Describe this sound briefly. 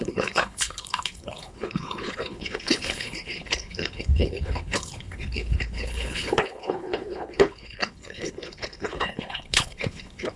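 Close-up eating sounds of a person slurping and chewing jjapaguri (black bean sauce instant noodles): a steady run of wet mouth clicks and smacks.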